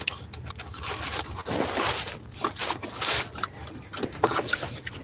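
Thin Bible pages rustling and crinkling as they are handled and turned, in irregular short rustles and small clicks, the loudest about two and three seconds in.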